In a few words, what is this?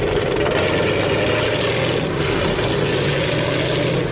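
snowmobile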